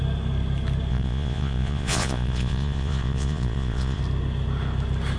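2004 Nissan 350Z's VQ35DE V6 idling steadily through Strup headers, catless test pipes, a Fujitsubo Y-pipe and a Fujitsubo Legalis R exhaust. A short sharp noise stands out about one and a half seconds in.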